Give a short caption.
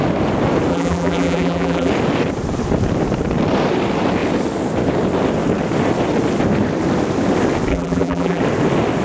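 Wind buffeting the microphone over the steady rush of water along a sailboat's hull, sailing in a 15–20 knot breeze.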